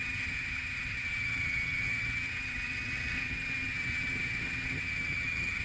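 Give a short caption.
RC helicopter's motor and rotor whine heard from a camera mounted on the helicopter.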